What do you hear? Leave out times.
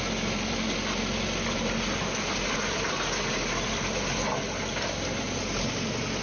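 Backhoe's diesel engine running steadily, its speed holding constant with no revving.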